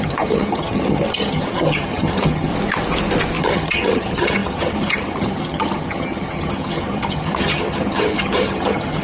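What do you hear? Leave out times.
Someone eating a meal: chewing and biting, with about a dozen scattered sharp clicks and clinks over a low steady background.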